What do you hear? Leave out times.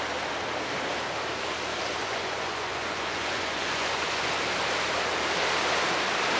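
Sea surf washing over and breaking against large rocks on a stony shore: a continuous rush of water that swells with each breaking wave.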